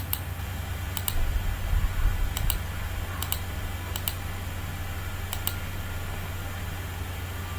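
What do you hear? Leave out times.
Computer mouse button clicking: about fifteen short, sharp clicks at uneven intervals, each one setting a point of a line being digitized on a map. A steady low hum runs underneath.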